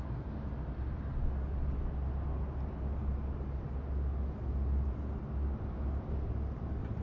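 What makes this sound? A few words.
wind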